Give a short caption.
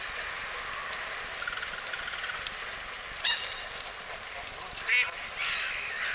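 Goose honking: two short honks.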